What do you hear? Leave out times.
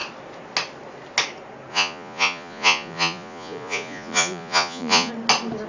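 A metal utensil tapping against a plate of food in a series of sharp clicks.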